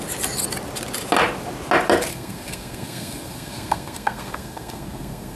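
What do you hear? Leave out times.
Thin clear plastic mousse film being handled and snipped with scissors.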